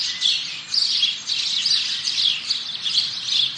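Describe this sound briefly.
Several small songbirds chirping and singing in a busy, unbroken chorus of short high notes.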